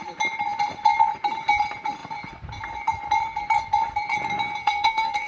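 A metal cowbell jangling continuously, its ring flickering as it swings, with scattered clicks and a few low thumps.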